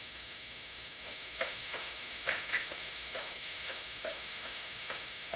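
Chopped peas, carrots and onions sizzling in an electric skillet. A wooden slotted spatula stirs them, scraping and tapping against the pan about a dozen times from about a second in.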